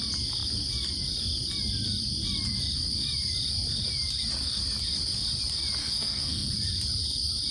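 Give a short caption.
Steady chorus of insects such as crickets, a constant high-pitched trill with an even pulsing beneath it.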